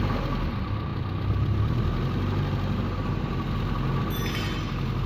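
ZAZ Zaporozhets engine idling with a knock, which the mechanics suspect comes from the camshaft and take as a sign the engine will not hold out. A short metallic clink about four seconds in.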